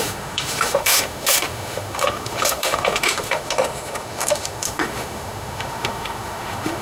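Hand socket ratchet on a wobble extension clicking in short irregular runs as it loosens the low, hard-to-reach thermostat housing bolt, with an odd knock of the tool on metal; the clicks thin out about four and a half seconds in.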